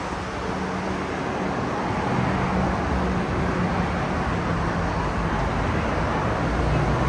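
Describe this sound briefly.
Steady traffic noise of a busy city road.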